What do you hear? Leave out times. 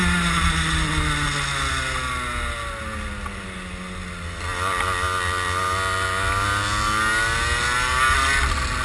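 Racing kart engine heard close up from onboard the kart at speed.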